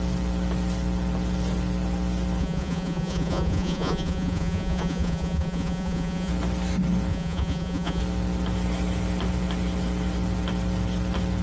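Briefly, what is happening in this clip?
Steady low electrical mains hum.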